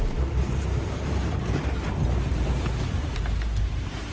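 Wind buffeting the camera microphone with a steady low rumble, over scattered scrapes and knocks of a plastic sit-on-top kayak being slid down a dirt riverbank, the loudest knocks near the end.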